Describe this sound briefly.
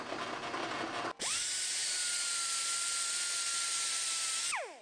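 About half a dozen sharp clicks of a centre punch marking a piece of steel angle iron.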